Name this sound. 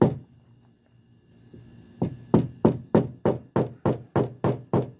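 hammer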